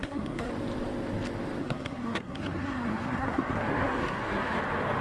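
Road vehicle noise: a steady engine hum, then the rushing noise of an approaching vehicle swelling from about halfway through, with scattered light ticks.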